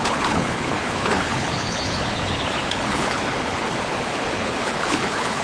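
Steady wash of running floodwater in a swollen woodland creek, with scattered light rustles and one sharp snap about three seconds in.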